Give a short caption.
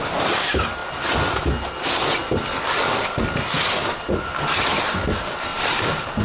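People in CBRN protective suits and respirators moving through a narrow passage.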